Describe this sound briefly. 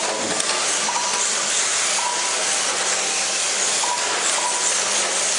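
Radio-controlled cars running on an indoor track: a loud, steady hissing noise of motors and tyres.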